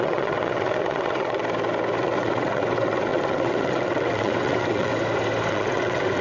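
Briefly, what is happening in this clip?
Mi-35 (Mi-24V) attack helicopter flying low and hovering, its two TV3-117 turboshaft engines and five-blade main rotor running loud and steady.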